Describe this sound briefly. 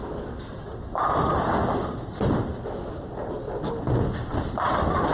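Bowling alley sounds: bowling balls thudding onto the lanes and pins clattering.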